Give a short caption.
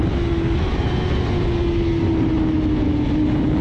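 BMW S1000RR inline-four superbike engine at race pace, heard onboard.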